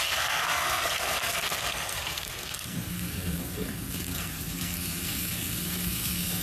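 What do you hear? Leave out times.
Eggs frying in hot oil in a nonstick pan on a portable camp stove.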